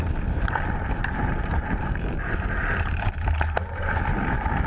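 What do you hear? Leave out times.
Wind rushing over the microphone of an action camera mounted on a mountain bike at speed, with the rumble of the tyres on a dirt trail.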